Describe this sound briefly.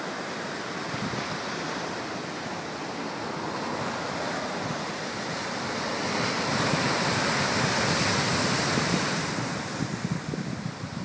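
Ocean surf breaking and washing over a rocky shore.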